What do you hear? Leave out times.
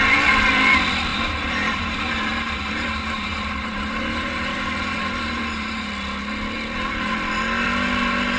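ATV engine running under changing throttle on a dirt trail.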